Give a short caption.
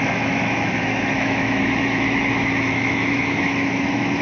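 Volvo heavy truck's diesel engine running as it hauls a lowbed trailer, with a steady high whine over the engine note.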